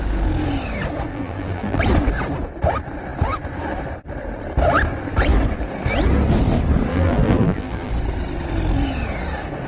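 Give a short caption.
Traxxas RC truck's electric motor and drivetrain whining up and down in pitch as it speeds up and slows, heard from a camera mounted on the truck. Tyres run over concrete, with frequent sharp knocks and clatters from bumps along the way.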